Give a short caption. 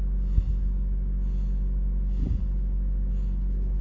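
A steady low mechanical hum, like a motor or engine running.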